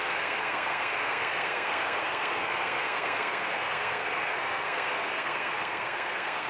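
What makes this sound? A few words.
hiss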